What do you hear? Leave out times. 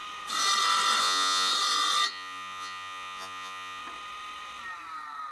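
Small bench table saw starting up.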